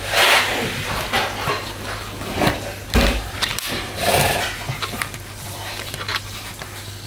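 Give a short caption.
Two young Cane Corsos play-wrestling on a couch: irregular scuffling and mouthing noises broken by sharp clattering knocks.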